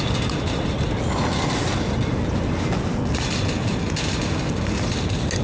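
Steady low rumble of outdoor background noise, with a few light clicks from handling the fish and lure.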